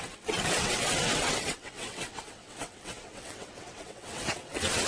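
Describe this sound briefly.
Dry ingredients being tipped from plastic packets into ceramic bowls: bags rustling and rolled oats pattering into the bowls in irregular bursts.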